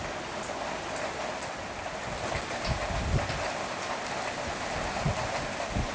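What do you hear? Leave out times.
Heavy downpour: the steady hiss of rain pouring onto paving and grass.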